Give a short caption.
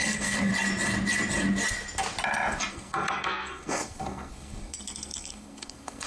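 Small hand file rasping in quick, even back-and-forth strokes, filing a square hole in a metal screw-head disc clamped in a bench vise, with a steady metallic ring under the strokes.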